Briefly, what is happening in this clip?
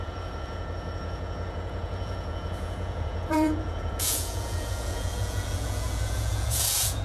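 Class 66 diesel locomotive, its EMD two-stroke V12 engine running with a deep steady throb that grows louder as it approaches and passes close by, over a whine that rises slowly in pitch.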